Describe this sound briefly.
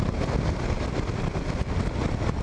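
Kawasaki KLR 650's single-cylinder engine running at a steady cruise, mixed with wind rush on the camera microphone as the motorcycle rides along.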